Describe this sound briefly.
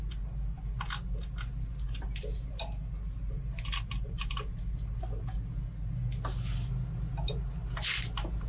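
Irregular small clicks, taps and rustles of hands handling wires, a plastic connector and metal parts while fitting a new brush to a generator's alternator.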